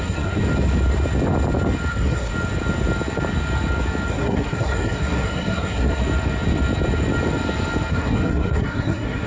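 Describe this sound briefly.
Metra commuter train running past, a steady low rumble with many clicks and knocks from the wheels, and a faint steady whine above it.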